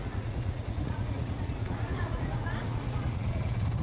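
Motorcycle engine idling with a steady, pulsing low hum, with people's voices faint in the background.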